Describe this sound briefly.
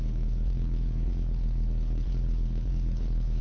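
Car audio system of two American Bass HD 15-inch subwoofers on two Sundown SAZ-3000D amplifiers playing a very loud, continuous deep bass tone with a regular pulsing.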